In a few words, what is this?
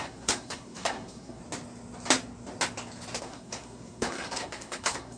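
clicks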